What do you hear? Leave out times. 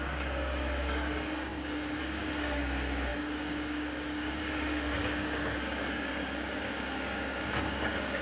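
Komatsu wheeled excavator's diesel engine running steadily while the boom and bucket dig earth, with a few short knocks along the way.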